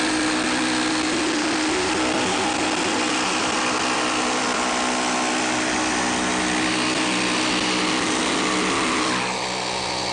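Festool Carvex jigsaw running steadily as its blade cuts through an elm slab along a line to remove waste material. The sound drops a little about nine seconds in and stops near the end.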